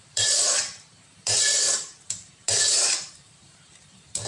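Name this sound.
spatula scraping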